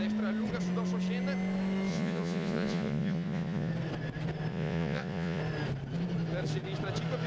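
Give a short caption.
Skoda Fabia R5 rally car's 1.6-litre turbocharged four-cylinder engine heard from inside the cabin, driven hard at speed. The engine note is held high and steps abruptly down and back up several times as the driver shifts gears.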